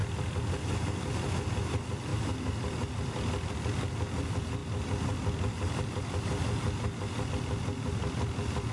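Allis-Chalmers All-Crop 60 pull-type combine threshing wheat: its petrol-paraffin power unit runs steadily along with the threshing machinery, mixed with the engine of the 1943 Standard Fordson tractor towing it.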